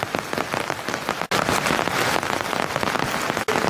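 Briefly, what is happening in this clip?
Heavy tropical rain pouring steadily, a dense patter of drops falling on forest foliage.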